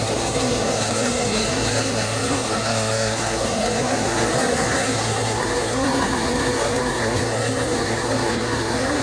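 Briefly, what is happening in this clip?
Zero-turn mower engine running steadily as the mower drives over leaf-covered grass.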